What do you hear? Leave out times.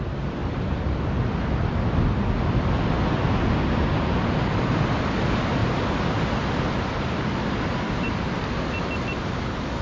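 Ocean surf breaking and washing up the beach, a steady rushing that swells and eases in slow surges.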